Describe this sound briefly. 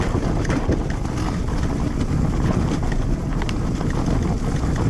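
Dirt bike engine running steadily while riding along a rocky gravel trail, with wind buffeting the microphone.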